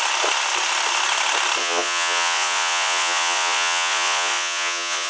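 Sewing machine running steadily as it stitches around the edge of a fabric circle, stopping shortly before the end.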